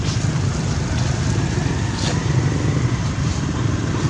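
A steady low engine rumble, like a motor running nearby, with no clear change in pitch or loudness.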